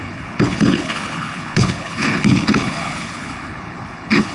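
Fireworks going off: about six sharp bangs at irregular intervals, some in quick pairs, over a faint steady hiss.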